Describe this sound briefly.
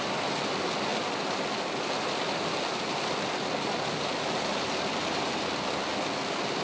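Heavy rain on a moving car and tyres hissing on a wet road, heard as a steady loud wash from inside the cabin at expressway speed.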